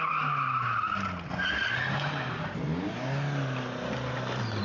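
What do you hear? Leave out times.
A wrecked sedan spinning in circles on tarmac.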